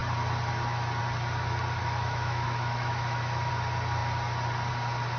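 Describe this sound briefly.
Electric hair dryer running steadily: an even whir with a low hum and a thin, constant whine.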